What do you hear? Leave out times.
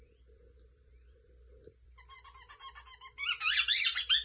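Cockatiel chattering in two bursts of rapid high chirps.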